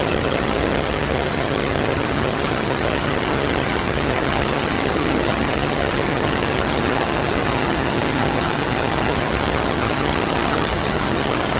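A fast mountain river rushing over rocks, a steady wash of white water.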